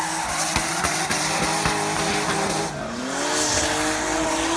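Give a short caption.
Drift car engine revving hard and rising and falling in pitch as it slides through the corners, with tyre squeal.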